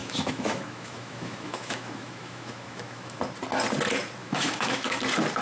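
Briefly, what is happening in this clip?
Irregular scratches and taps on a cardboard pet carrier as a kitten paws and claws at its holes.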